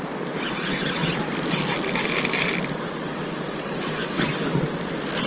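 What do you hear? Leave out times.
Fishing reel being cranked steadily to retrieve a lure, its gears whirring.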